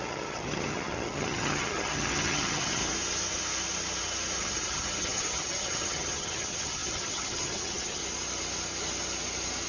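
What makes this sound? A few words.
sawmill engine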